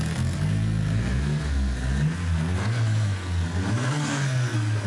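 Nissan SR20 four-cylinder engine fitted with 1000 cc fuel injectors, idling and then revved gently from about half a second in, its speed rising and falling several times. The injectors are loud.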